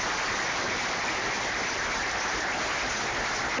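A large audience applauding steadily. A man's voice starts just at the end.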